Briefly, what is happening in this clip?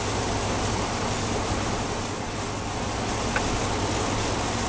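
Steady outdoor background noise: an even hiss over a constant low hum, with a few faint ticks here and there.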